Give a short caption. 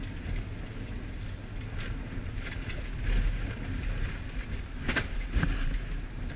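1994 Mazda Miata's 1.8-litre four-cylinder engine, heard from inside the cabin, revving up and down as the car is driven on ice. A few sharp knocks cut through, the loudest one late on.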